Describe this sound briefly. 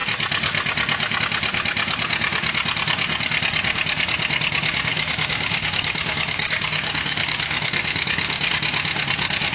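John Deere 60's two-cylinder engine working hard under full load, pulling a weight-transfer sled.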